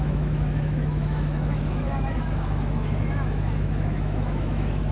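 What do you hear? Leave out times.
A motor running steadily with a low hum.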